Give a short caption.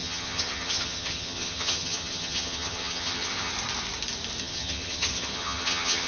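Sardines sizzling steadily in a hot skillet, with scattered clicks and scrapes of a metal utensil against the pan and plate as the fish are lifted out.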